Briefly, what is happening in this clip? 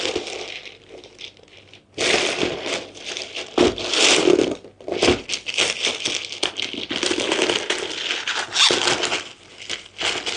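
Plastic mailer bag crinkling and crumpling in irregular bursts as hands handle and pull it open, with a few sharper crackles.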